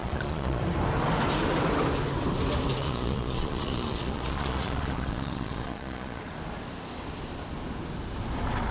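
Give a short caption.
Motorbike engine running on the move, its pitch stepping up and down, over road and wind noise.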